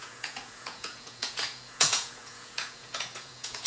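Typing on an old beige PC keyboard: a quick, irregular string of key clicks as a command is entered, with two louder key strikes about one and a half seconds in and about three and a half seconds in.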